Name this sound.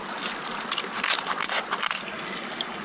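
digging and water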